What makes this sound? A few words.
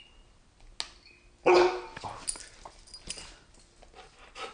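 dog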